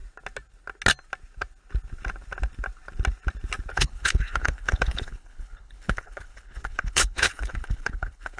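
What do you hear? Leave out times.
Mountain bike ridden fast over a rough dirt trail: tyres rumbling on the ground, chain and frame rattling, and sharp knocks as the bike hits bumps, several of them loud, with a heavy low rumble on the microphone.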